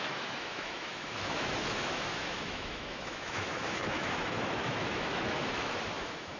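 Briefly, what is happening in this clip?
Ocean surf breaking on rocks: rushing waves swell up in surges.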